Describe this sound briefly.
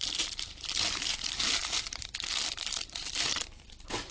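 Trading card pack wrapper being torn open and crinkled in the hands.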